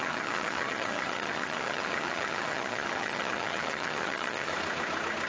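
Antique gas-start diesel engine of a sawmill idling steadily, with an even low firing beat.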